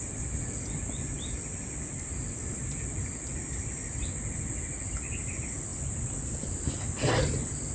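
Forest insects droning steadily at a high pitch, with a few faint short chirps around the middle and a soft knock near the end.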